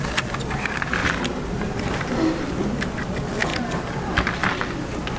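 Metal scissors cutting through a cheese-filled coin-shaped bread, with scattered sharp clicks of the scissors and a metal spatula against a wire rack. Steady busy market background noise runs underneath.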